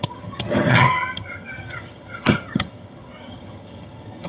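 Several sharp taps and clicks, the loudest about two and a half seconds in, with a short vocal sound about a second in.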